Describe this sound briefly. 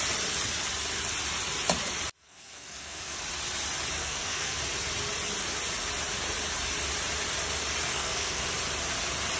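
Marinated chicken breast pieces with onion, garlic and red bell pepper sizzling steadily in a hot wok, the chicken about half-cooked.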